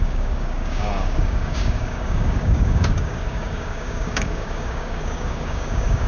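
Wind buffeting the microphone with a steady low rumble, and a couple of sharp clicks from a motorcoach's cargo bay door latch being worked open, about three and four and a half seconds in.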